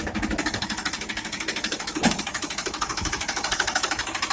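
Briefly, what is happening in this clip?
Massey Ferguson 241 DI tractor's three-cylinder diesel engine idling with a rapid, even clatter.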